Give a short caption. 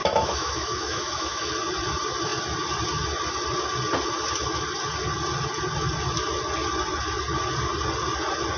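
Steady rushing roar of a gas wok burner running under a frying pan, with a few sharp clinks of metal utensils against the pan.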